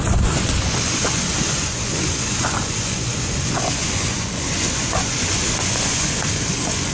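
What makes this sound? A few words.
peacock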